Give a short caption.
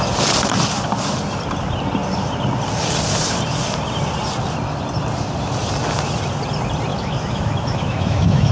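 Wind rumbling on the microphone over open-air background noise.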